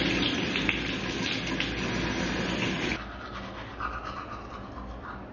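Water running from a bathroom sink tap into the basin as a steady rush, shut off about halfway through.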